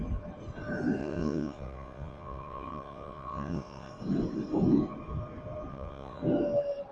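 Tuttio Soleil 01 electric dirt bike's motor giving a steady whine while running near its top speed of about 35 mph, with wind buffeting the microphone in uneven gusts.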